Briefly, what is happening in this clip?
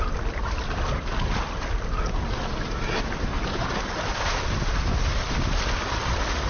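Wind rumbling on the microphone over breaking surf and waves, with crackling spray.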